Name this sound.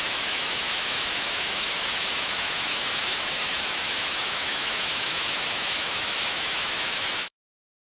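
static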